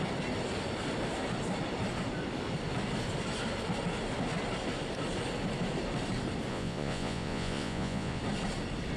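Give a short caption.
Freight train of container flat wagons, loaded with shipping containers and tank containers, rolling past at close range: a steady, loud rumble of steel wheels on the rails that holds without a break.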